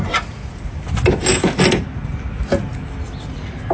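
Knocks and clicks of the spare tire carrier's stabilizer pad and mounting hardware being handled against the van's metal rear door: a few at the start, a quick run of them about one and a half to two seconds in, and one more near the end.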